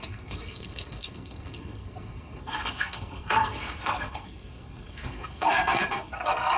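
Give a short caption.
A metal cooking pot, its lid and an enamel bowl clattering and clinking as they are handled.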